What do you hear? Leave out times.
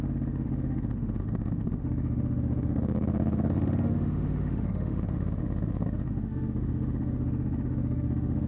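Triumph Scrambler 1200 XC's 1200 cc parallel-twin engine and exhaust running under way, the revs climbing and falling again and again.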